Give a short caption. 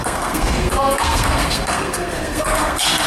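Table tennis balls clicking off bats and tables in irregular rallies, with voices talking in the background.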